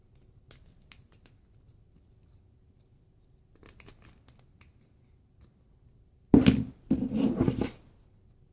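Paper rustling and crinkling as hands fold and tuck the flaps of a paper ninja star: a few soft crackles, then a louder spell of rustling for over a second about two-thirds through, and one short rustle at the end.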